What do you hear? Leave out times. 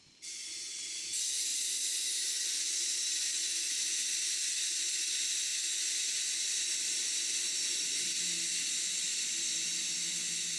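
Compressed air venting from the air-brake system of a train of rail-carrying flatcars.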